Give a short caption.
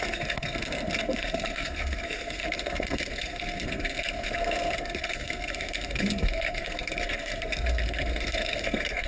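Underwater ambience heard through a camera housing: a steady, dense crackle of tiny clicks, with a few low thumps.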